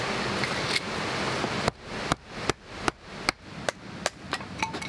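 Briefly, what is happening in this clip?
Firewood being split into kindling with a knife.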